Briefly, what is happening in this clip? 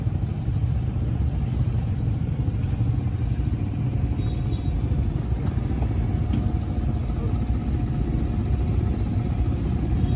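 Street traffic: a steady low rumble of engines.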